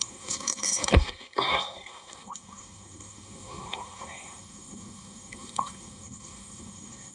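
A single sharp knock on a plastic kayak about a second in, with a little clatter around it, then faint knocks and water sounds.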